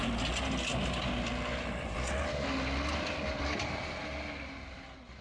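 A heavy vehicle's engine rumbling, with scattered cracks and crunching. It fades away about two-thirds of the way through and cuts off abruptly near the end.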